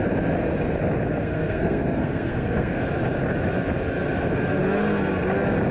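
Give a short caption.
Polaris snowmobile engine running under way, its pitch rising and falling again and again as the throttle is worked, over a loud steady rush of wind and track noise.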